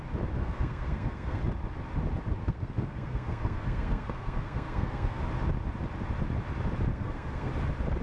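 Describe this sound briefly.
Steady wind rush and road noise of a car driving at highway speed, heavy with wind on the microphone.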